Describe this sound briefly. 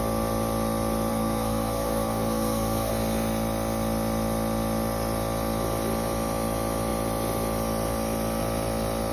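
Airbrush air compressor running, a steady hum with an even hiss of air.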